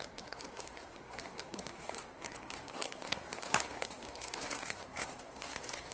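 Polythene courier mailer bag crinkling and crackling as it is cut open with scissors and handled, with scattered sharp clicks, one sharper crack about four seconds in.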